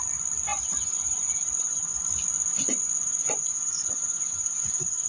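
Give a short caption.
Crickets chirping as a steady high-pitched drone.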